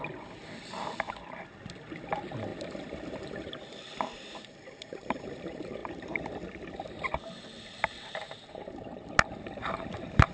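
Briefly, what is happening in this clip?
Scuba diver breathing through a regulator, heard underwater through a GoPro Hero2 housing: long spells of gurgling exhaled bubbles with quieter pauses between, and scattered sharp clicks.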